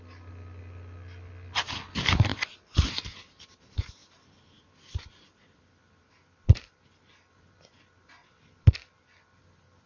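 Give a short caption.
Handling noise on a phone.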